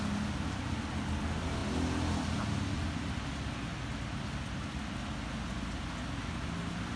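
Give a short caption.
Heavy rain falling steadily as a continuous hiss, mixed with the low rumble of road traffic passing.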